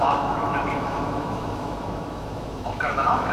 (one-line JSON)
{"title": "Santa María del Mar", "date": "2011-01-26 11:53:00", "description": "Inside the Catherdral. A man explaining the meaning and history with a microphone. Tourists all over the space.", "latitude": "41.38", "longitude": "2.18", "timezone": "Europe/Madrid"}